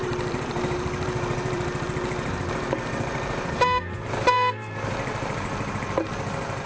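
A newly fitted MOS snail-type (keong) motorcycle horn gives two short toots about three and a half and four and a half seconds in, and a third just before the end. Under it the motorcycle's engine runs steadily.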